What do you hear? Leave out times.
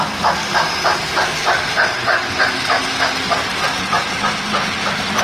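Sound-equipped model steam locomotive under way.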